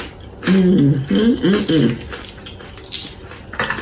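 A woman eating: short lip-smacking and chewing clicks, and about a second in a closed-mouth 'mmm' hum that wavers up and down in pitch for about a second and a half.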